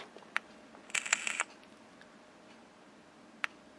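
Handling noise from a small vape pod device turned in the fingers: a lone click, a short rattly clatter of clicks about a second in, and another single click near the end.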